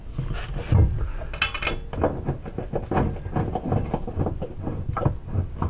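Irregular clicks, taps and light knocks as parts are handled against a washing machine's plastic outer tub and metal clutch mounting plate. One sharper thump comes about half a second in, followed by a short rattle.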